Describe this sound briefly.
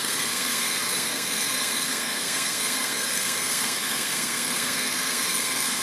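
C-130H Hercules Allison T56 turboprop engine starting.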